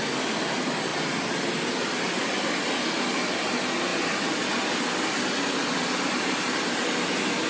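Pink noise from a dodecahedron loudspeaker: a steady, even hiss with no tones or breaks, the test signal used to fill the source room for an airborne sound insulation test.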